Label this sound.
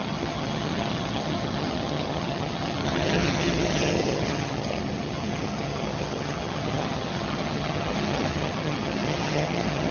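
ocean waves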